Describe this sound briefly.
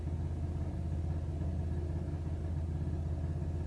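A steady low mechanical hum, like a small motor or appliance running, with a few faint steady tones above it.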